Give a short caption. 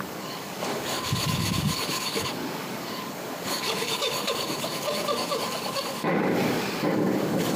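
Valve being lapped into its seat in a Volvo Penta MD2010 diesel cylinder head with fine grinding paste, the lapping stick twisted back and forth between the palms. It makes a gritty, slightly high-pitched grinding rasp in about four bouts with short pauses, a new valve bedding in against the seat.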